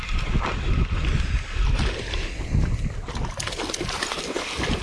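Wind buffeting the microphone in a low, gusting rumble.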